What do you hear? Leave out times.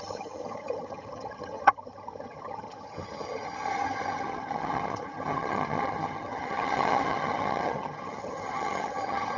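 Scuba diver breathing through a regulator underwater.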